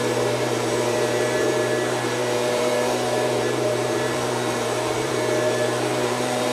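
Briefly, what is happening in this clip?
Stihl BG 86C handheld leaf blower's small two-stroke engine running after a cold start.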